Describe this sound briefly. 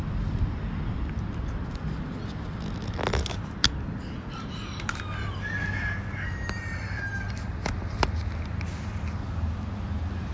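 Outdoor ambience.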